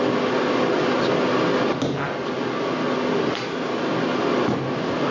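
Three sharp plastic clicks and knocks, spaced out over a few seconds, as the plastic body panels of a 2014 Can-Am Outlander 650 ATV are pressed back into place, over a steady background hum.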